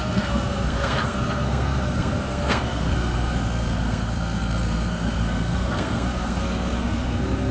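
Caterpillar 312B excavator's diesel engine running steadily under load while the bucket digs into soil and lifts, with a couple of brief knocks early on.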